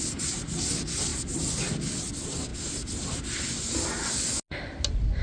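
A rag rubbing back and forth over the bus's painted metal roof in even strokes, about three a second, wiping it down with acetone before painting. The strokes stop abruptly a little before the end.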